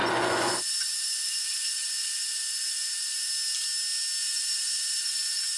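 Metal lathe running while the tool takes a light facing skim cut across the end of a steel shaft: a steady, thin, high-pitched whine. The deeper motor hum drops away about half a second in.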